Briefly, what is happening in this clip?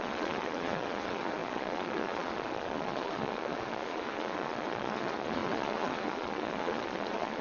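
A few small bird chirps over quiet outdoor air.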